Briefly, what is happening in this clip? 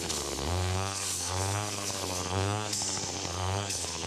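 Small engine of a handheld power tool running under load, its pitch rising and falling again and again as it is revved and bogged down.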